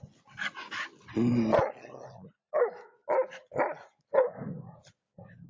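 Tibetan mastiff and Staffordshire bull terrier play-fighting: a string of short growling barks, one held longer in the first two seconds, then several about twice a second, fading near the end.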